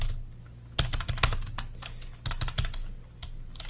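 Typing on a computer keyboard: several short runs of key clicks with brief pauses between them, over a low steady hum.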